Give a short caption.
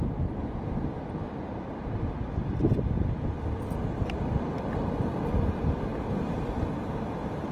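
Wind buffeting the microphone over the wash of surf, a steady gusty rumble. A few faint clicks come through as plastic toy tractor wheels are pushed onto their axles.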